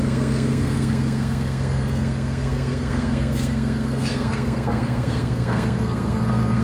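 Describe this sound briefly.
The 3.5-litre V6 of a 2019 Ford Explorer idling steadily, with a few light clicks.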